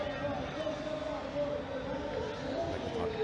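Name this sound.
crowd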